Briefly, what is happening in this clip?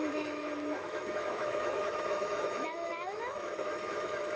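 Battery-powered EggMazing egg decorator spinning an egg: its small motor gives a steady whine with several even tones that holds throughout, while a marker is held to the turning egg.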